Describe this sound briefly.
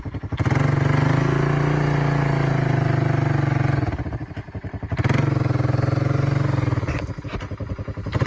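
Honda 300 ATV's air-cooled single-cylinder four-stroke engine revving hard under heavy load, pulling a trailer stacked with cinder blocks through mud.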